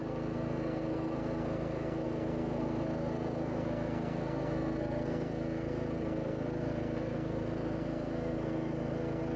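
Craftsman LT1000 riding mower's engine running steadily as the mower is driven along.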